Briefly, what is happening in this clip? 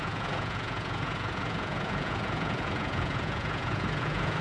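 Hino Dutro car-carrier truck's diesel engine idling steadily.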